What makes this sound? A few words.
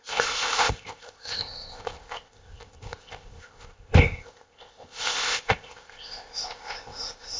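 coconut opener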